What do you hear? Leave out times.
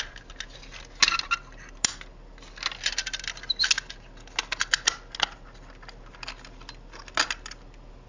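Keys jangling and irregular sharp metallic clicks as an EST SIGA-278 signature pull station is unlocked with its key and its handle is set back to reset it after an alarm.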